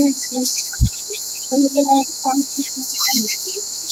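Children's short vocal sounds and a single low thump about a second in, over a steady high-pitched hiss.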